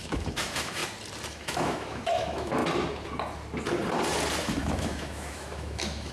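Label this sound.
handling noise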